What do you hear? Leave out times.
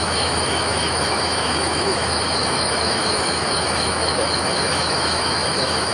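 Steady chorus of forest insects, several trilling at different high pitches.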